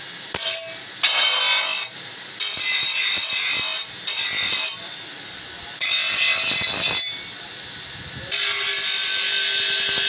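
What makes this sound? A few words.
bench grinder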